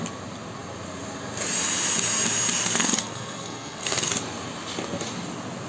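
A handheld power tool runs in two short bursts: one of about a second and a half, then a brief one of about half a second, with small handling knocks around them.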